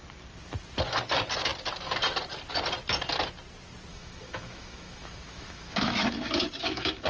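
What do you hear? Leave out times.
Metal tools and hardware clinking and clattering as hands rummage through a toolbox and a drawer of nails. The clatter comes in several bouts of rapid clicks with short quiet gaps between them.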